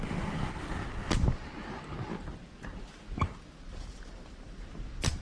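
Slingshot shots: three sharp snaps of released rubber bands about two seconds apart, the first and last loudest.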